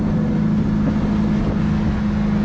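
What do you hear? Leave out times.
Engine running steadily aboard a small wooden fishing boat: a constant low hum at an even pitch.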